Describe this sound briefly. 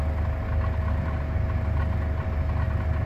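Scania K320UA articulated bus heard from inside the cabin, its five-cylinder Scania DC09 diesel running at an even, steady pitch.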